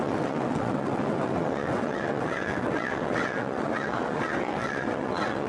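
A video's outdoor soundtrack played over loudspeakers: a steady background hiss with a bird calling in short repeated notes, about three a second from about two seconds in.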